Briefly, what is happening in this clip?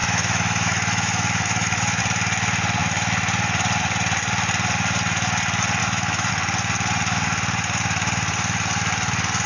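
Small petrol engine of a mini tiller (cultivator) running steadily under load as its tines churn grassy soil.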